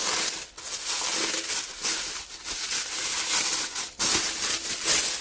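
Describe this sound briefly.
Thin white packing wrap crinkling and rustling as hands unwrap a spare helmet visor.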